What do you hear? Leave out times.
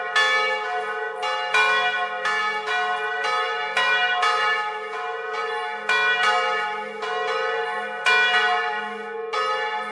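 Two bronze church bells, one cast in 1772, swinging in full peal and struck by their original clappers, heard close up inside the bell chamber.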